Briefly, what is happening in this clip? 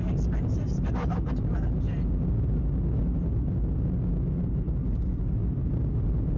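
Loud, steady low road and engine rumble inside a moving car's cabin.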